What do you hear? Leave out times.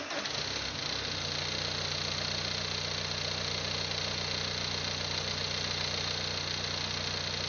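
Ford Transit Connect 1.8 TDCi diesel engine cranking briefly and catching.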